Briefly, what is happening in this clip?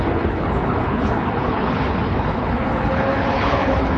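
Steady distant road traffic and city background noise.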